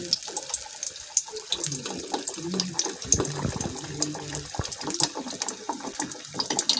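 Batter-coated potato pakoras deep-frying in hot oil: a steady sizzle dotted with many small pops and crackles.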